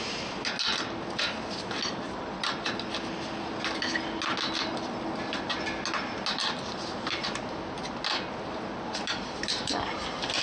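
Irregular sharp metallic clicks and ticks from handling the spokes of a bicycle rear wheel. There are a couple of dozen scattered clicks, and some come in quick pairs.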